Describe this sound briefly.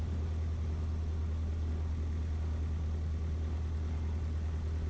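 Cessna 152's four-cylinder Lycoming O-235 engine and propeller running steadily at low taxi power, heard from inside the cockpit as a loud, even, low drone.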